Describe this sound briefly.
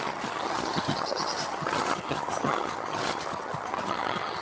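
Footsteps of a person walking in wellington boots along a wet woodland path: irregular soft steps over a steady rushing background noise.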